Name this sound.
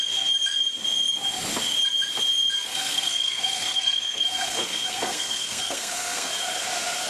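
train wheels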